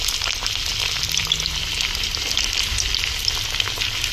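Gram-flour-coated fish pieces sizzling in hot oil in a clay pot, a steady hiss full of fine crackling pops as pieces are dropped in one at a time.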